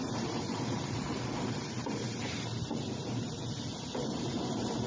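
Chicken pieces sizzling on a barbecue grill, a steady hiss, with three light clicks about two, three and four seconds in.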